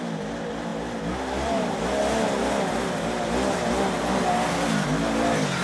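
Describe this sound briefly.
Snowmobile engine running as the machine rides across lake ice, its pitch rising and falling with the throttle.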